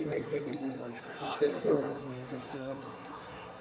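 Several people's voices talking and calling out in a crowded hall, loudest in the first two seconds, with a few sharp knocks or thumps among them.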